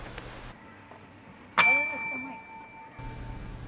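A single ring of a desk service bell, struck once about two seconds in, its bright tone fading away over about a second and a half.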